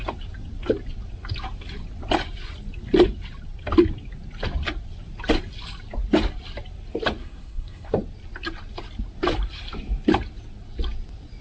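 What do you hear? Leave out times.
Small waves lapping and slapping against a fishing boat's hull in irregular short splashes, over a steady low rumble.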